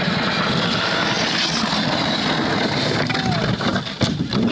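A towed bathtub sled scraping over ice and crashing through dry grass and brush on the bank, a dense, noisy scrape with a sharp knock about four and a half seconds in.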